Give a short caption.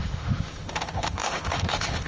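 Wind rumbling on the microphone outdoors.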